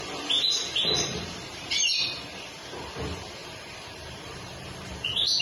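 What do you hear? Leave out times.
Caged European goldfinch of the large 'major' (Siberian) race singing in quick, repeated twittering phrases.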